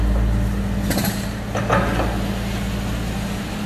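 Hyundai HX235 excavator's diesel engine running steadily under load as its demolition jaw attachment works concrete rubble. A short fast rattle comes just after a second in, and a few sharp cracks of breaking concrete come around two seconds in.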